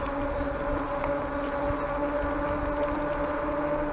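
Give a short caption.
A RadRover fat-tire e-bike cruising on a paved trail gives a steady droning hum from its tires and hub motor.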